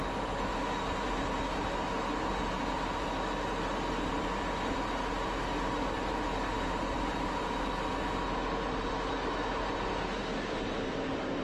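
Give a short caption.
Axelson engine lathe running at 850 RPM on power feed, a steady mechanical whine and hum from the spindle drive and gearing.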